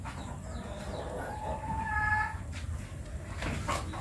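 A faint bird call, heard once as a short pitched call about two seconds in, over a steady low background rumble.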